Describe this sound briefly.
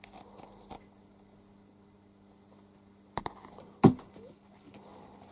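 A kitten scrabbling on a wooden bunk bed.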